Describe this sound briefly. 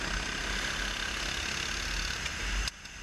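RT8 kart's 390cc single-cylinder four-stroke engine running at racing speed, heard onboard.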